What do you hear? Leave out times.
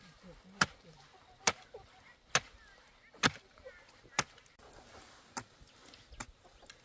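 Chopping.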